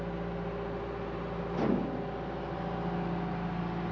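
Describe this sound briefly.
Heavy equipment's diesel engine running steadily while lifting a dragline boom section.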